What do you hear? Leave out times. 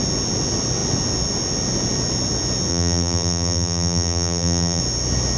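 Radio-controlled helicopter's motor and rotor heard from its own onboard camera in flight: a steady high whine over a low drone, with wind noise on the microphone.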